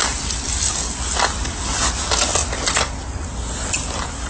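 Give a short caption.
Water sloshing in a partly frozen swimming pool.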